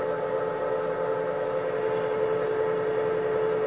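Leblond engine lathe running steadily during a turning pass on 4140 pre-hard steel with a carbide insert tool. It makes an even mechanical hum with a steady tone.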